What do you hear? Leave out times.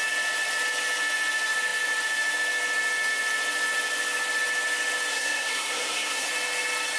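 Double-screw extruder pelletizing line running.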